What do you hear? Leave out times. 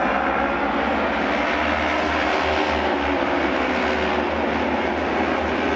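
Several auto-race motorcycle engines at race speed: a loud, steady engine drone with several overlapping pitches that drift slowly up and down.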